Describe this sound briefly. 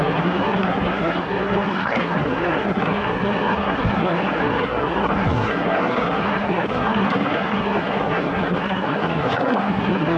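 Steady rush of running stream water, with a few brief clicks.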